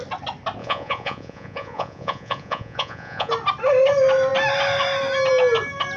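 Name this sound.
rooster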